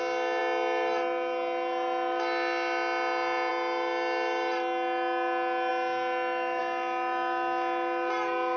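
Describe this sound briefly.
Several ships' horns sound together as a sustained chord, played as instruments in a composition.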